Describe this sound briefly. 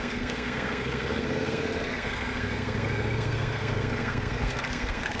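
Adventure motorcycle engine running, revved up and down again and again.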